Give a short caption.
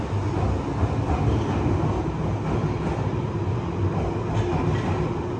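London Underground Piccadilly line 1973 Stock tube train pulling out and running off into the tunnel.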